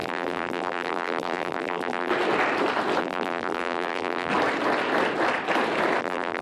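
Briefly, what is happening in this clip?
Applause from a large audience, many people clapping at once without a break.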